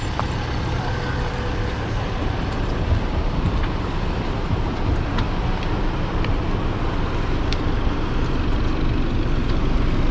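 Steady low rumble of idling vehicles, with a few light clicks over it.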